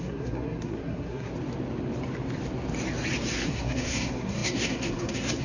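Hands rolling two-part epoxy putty between the palms to mix it to one colour, a rhythmic dry rubbing of skin at about three strokes a second that starts about two and a half seconds in. Before that it is quieter finger-kneading over a low steady hum.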